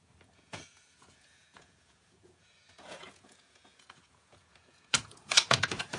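Clicks and knocks of a boat's hinged wooden switch panel being handled and swung shut over its wiring. A few faint scattered clicks come first, then a quick run of loud sharp clicks and knocks about five seconds in as the panel closes into place.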